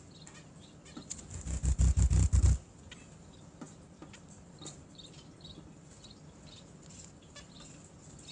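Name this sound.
finch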